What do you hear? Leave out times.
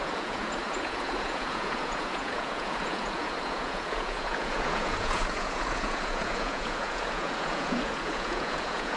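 Mountain trout stream running over rocks: a steady rush of moving water.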